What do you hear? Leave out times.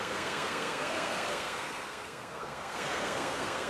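Small waves breaking on a sandy beach.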